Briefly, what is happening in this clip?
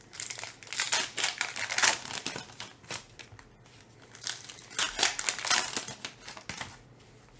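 Silver foil wrappers of Topps Finest baseball card packs being torn open and crinkled by hand, one pack after another.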